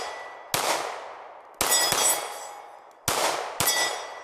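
Six shots from a Glock 43X 9mm pistol at an uneven pace, each followed by the long, fading ring of a steel plate target being hit.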